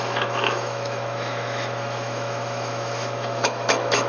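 Steady low hum, then, in the last second, several light metallic clicks as a brake caliper is fitted over its shimmed mounting studs.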